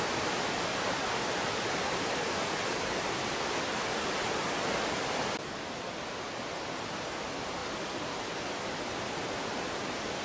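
Steady roar of Victoria Falls, an even rush of falling water. About halfway through it cuts abruptly to a slightly quieter, duller rush.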